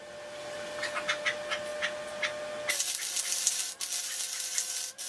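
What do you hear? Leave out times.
Arc welding on 2x2 square steel tubing.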